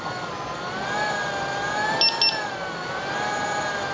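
Electric unicycle hub motor whining, its pitch slowly rising and falling with speed, with a quick double beep about halfway through: the power alarm warning of high power draw.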